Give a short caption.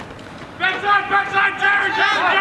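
Several people yelling and shouting as they run, with the patter of running footsteps.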